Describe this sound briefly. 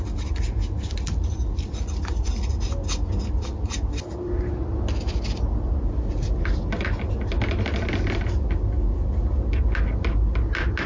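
A stiff brush scrubbing the metal burner and wire bail of an old oil lantern.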